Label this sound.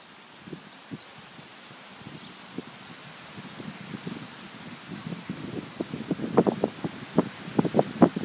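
horse hooves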